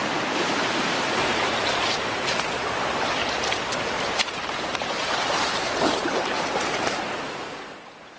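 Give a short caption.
Rocky mountain trout stream rushing steadily over stones, with a few faint clicks late on.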